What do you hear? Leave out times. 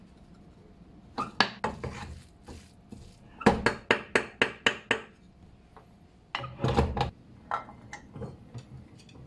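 Wooden spatula knocking and scraping against a metal frying pan as fried rice is stirred: scattered knocks.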